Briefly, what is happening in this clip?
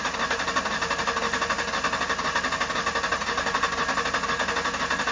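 2005 Ford Ranger 3.0 L V6 being cranked over on its starter without firing, throttle held wide open in clear-flood mode, for a relative compression test.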